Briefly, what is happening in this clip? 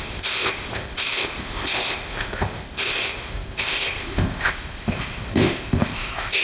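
Aerosol can of matt black spray paint hissing in about eight short bursts.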